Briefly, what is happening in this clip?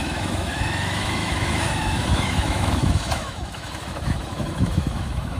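Honda CB Shine's 125 cc single-cylinder engine running at low revs as the motorcycle rolls down a steep dirt slope.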